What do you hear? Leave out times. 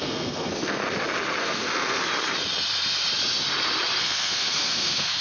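Air ambulance helicopter's turbine engines and rotor running on the ground.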